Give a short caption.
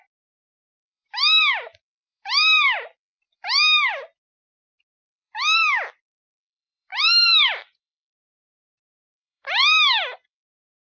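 Kitten meowing over and over, calling for its mother.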